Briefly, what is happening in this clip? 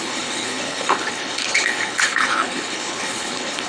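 Several short clicks.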